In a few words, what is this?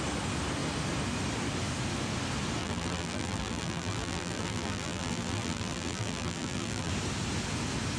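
train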